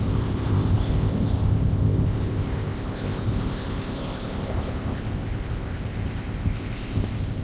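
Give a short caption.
Street traffic on a wet road: tyres hissing on the wet asphalt.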